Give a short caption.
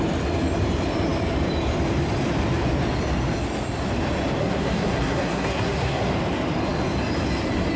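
Cars of a manifest freight train rolling past at close range: steady, loud noise of steel wheels on the rails.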